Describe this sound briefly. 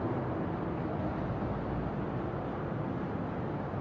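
MTR Island Line M-Train entering an underground platform.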